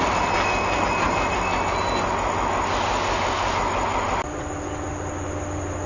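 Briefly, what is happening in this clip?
Freight train of tank wagons rolling slowly past, a steady rumble and hiss of wheels on rail with faint thin squeals.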